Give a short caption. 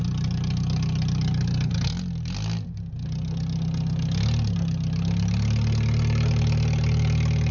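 Mustang demolition derby car's engine heard from inside the stripped cabin.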